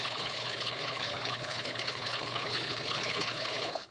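Electric sewing machine stitching a seam at a steady speed. It stops abruptly about four seconds in, followed by a single sharp click.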